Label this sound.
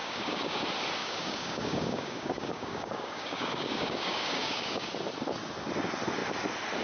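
ocean surf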